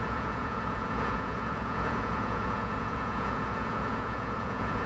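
A river ferry launch's engine running steadily under way: a constant low drone with a steady higher hum over it.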